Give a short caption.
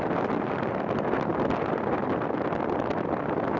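Steady rushing noise of a car driving along a street: wind on the microphone mixed with tyre and road noise, with many small ticks throughout.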